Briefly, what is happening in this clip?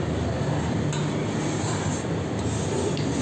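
Felt-tip marker drawing a long line on paper: a faint rubbing of the tip across the sheet, with a few light ticks.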